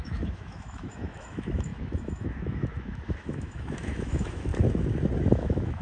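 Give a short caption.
Wind buffeting the microphone in irregular gusts of low rumble over a steady outdoor hiss.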